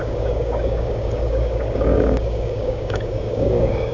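Steady low background rumble of open-air ambience, with a few faint clicks and a brief faint hum about two seconds in.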